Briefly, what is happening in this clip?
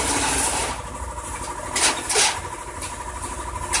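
Steel bar bending machine running: a steady hissing machine noise with a faint whine.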